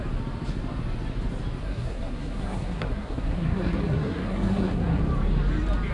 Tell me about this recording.
street atmosphere at akihabara district at noon daytime, international city scapes - social ambiences and topographic field recordings